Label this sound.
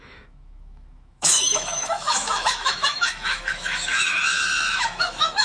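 laughter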